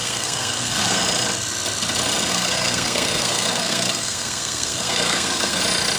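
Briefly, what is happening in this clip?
Homemade camshaft grinder running: its electric motor spins an abrasive wheel that grinds a steel camshaft lobe with a loud, harsh grinding hiss.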